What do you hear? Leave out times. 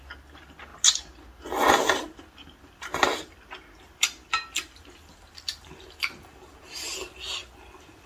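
A person slurping and chewing maratang noodles.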